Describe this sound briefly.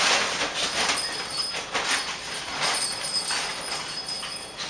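Maltese puppies scuffling and playing with a fabric play tunnel on a tile floor: rustling of the tunnel's fabric and scrabbling of paws and claws on the tiles, in irregular bursts.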